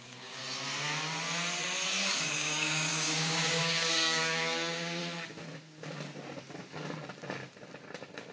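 Race car engine at high revs approaching and passing on a wet road. Its note climbs as it comes nearer and is loudest through the middle, then breaks into a ragged run of sharp crackles and pops as the car goes away.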